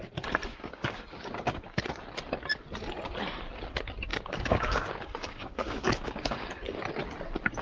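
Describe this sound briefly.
Crampon points clacking and scraping on rock as climbers step up a boulder ridge: an irregular run of sharp clicks over a low rumble.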